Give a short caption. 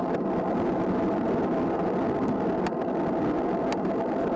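Steady wind and road noise from riding a road bike, heard on a camera mounted low on the bike: air rushing over the microphone and tyres rolling on asphalt, with a faint steady hum and a few light clicks.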